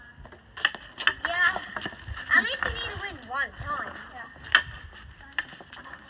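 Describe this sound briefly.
Children's voices calling out during a street-hockey game, with frequent sharp clacks of hockey sticks and a ball hitting the asphalt.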